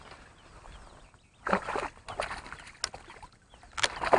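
A hooked largemouth bass splashing at the water's surface beside a kayak as it is played in, in two short bursts of splashing, the second near the end.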